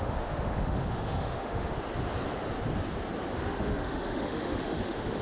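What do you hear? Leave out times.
Steady wind buffeting the microphone, a heavy low rumble, over the wash of breaking surf.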